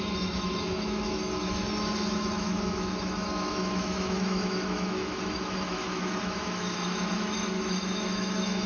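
Freight train's brakes squealing as its tank cars roll slowly past, slowing the train to a stop at a red signal. A loud, steady squeal of several held tones over the rumble of the rolling cars.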